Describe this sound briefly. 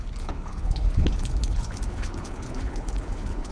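Water dripping and pattering onto wet pavement, many small irregular drips, over a steady low rumble.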